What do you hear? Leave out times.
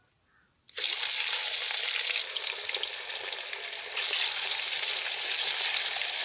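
Light, scattered clicks and taps of a wire-mesh strainer as fried fish are lifted from the oil and tipped into a basket.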